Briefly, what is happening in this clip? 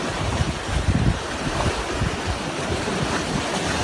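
Small sea waves washing and splashing over rocky boulders at the water's edge.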